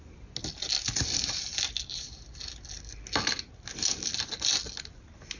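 Hands handling small jewelry pieces on a table: a soft rustle a second or so in, then a few sharp clicks as items are picked up and set down.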